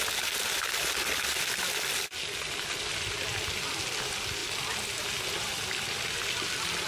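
Park fountain's jets splashing into a stone basin: a steady hiss of falling water. It briefly cuts out about two seconds in and again near the end.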